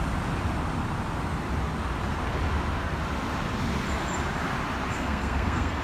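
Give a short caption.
Road traffic: the low rumble of vehicle engines and tyre noise.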